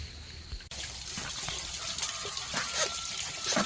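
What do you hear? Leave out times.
Water pouring and trickling from a bamboo tube onto garden soil as seedlings are watered by hand. Faint, with a few soft knocks.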